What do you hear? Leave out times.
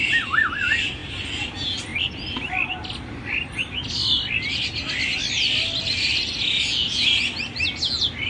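Many small birds chirping together in a morning chorus of quick, high sweeping chirps. The chirping is thickest through the first two-thirds and thins out later, over a low, steady background rumble.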